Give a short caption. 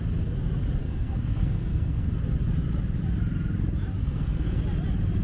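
Busy street ambience: motorcycles running and moving past among the chatter of a crowd, over a steady low traffic rumble.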